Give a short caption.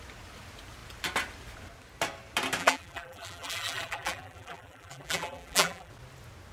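Stainless steel folding fire pit being unfolded and assembled, its metal panels and grate giving scattered clinks and knocks.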